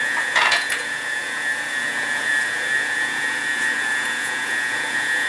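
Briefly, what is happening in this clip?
Electric stand mixer running at a steady speed, its dough hook kneading whole-wheat bread dough, with a constant high motor whine.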